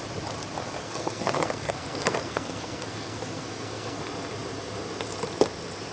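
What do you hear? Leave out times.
2003 Chevrolet Silverado 1500 pickup creeping forward at idle, its tyres crackling and popping over gravel and dry dirt over a steady low engine hum.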